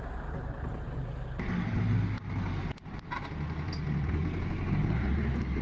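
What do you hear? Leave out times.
Pickup truck engine running, with an uneven low throb, and people's voices in the background.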